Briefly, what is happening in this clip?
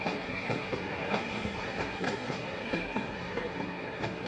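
GM-built diesel locomotive and its passenger coaches running past, a steady rumble of engine and wheels on rail.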